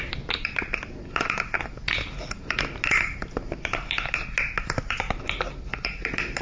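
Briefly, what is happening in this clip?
Segmented plastic toy bent and twisted in the fingers close to the microphones. Its joints give a quick, irregular run of small clicks and rattles.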